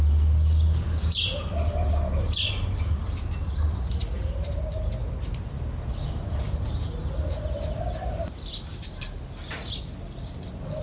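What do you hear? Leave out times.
Birds calling repeatedly in the background.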